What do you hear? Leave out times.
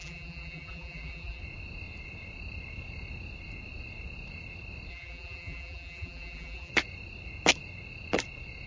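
Steady, faint chirring of crickets. Over it come sharp crunching footsteps on dry ground and brush.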